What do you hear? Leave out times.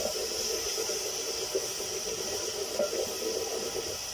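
Onions and tomatoes frying in a metal pot over a wood fire, a steady sizzling hiss.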